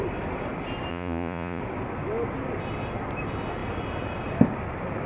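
Busy street ambience: a steady wash of traffic noise with the voices of passers-by mixed in. One sharp knock stands out about four and a half seconds in.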